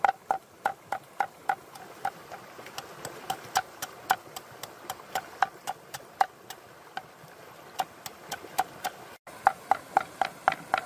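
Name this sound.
knocking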